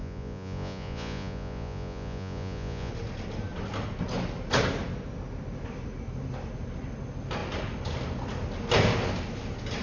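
Amrep automated side-loader garbage truck running while its hydraulic arm lifts a trash cart, dumps it into the hopper and lowers it. It rattles and clatters, with a loud bang about halfway through and a louder one near the end.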